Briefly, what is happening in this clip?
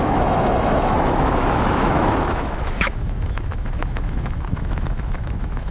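Wind rushing over a pole-mounted action camera's microphone during a tandem parachute descent under an open canopy: a steady, loud rush with a heavy low rumble.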